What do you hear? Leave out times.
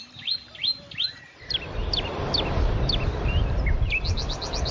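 Small birds chirping, with quick repeated trills and short rising and falling calls.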